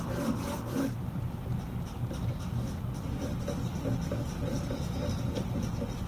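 Paintbrush swept back and forth across paper in long strokes, a soft repeated scratchy rubbing, as wet purple and red paint are blended where the two colours meet.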